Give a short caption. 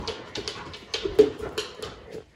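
A Doberman trotting about while searching, its claws clicking on the hardwood floor, with sniffing and breathing.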